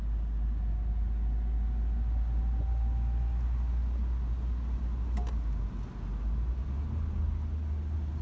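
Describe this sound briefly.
Citroën DS23 Pallas four-cylinder engine and road noise running steadily, heard from inside the cabin while driving.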